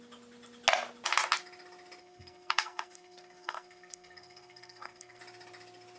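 Small plastic spring clamps snapped onto glued plywood pieces, giving a series of short sharp clicks and clacks, about six of them.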